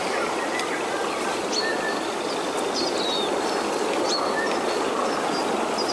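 Steady outdoor background noise with brief, scattered bird chirps every second or so.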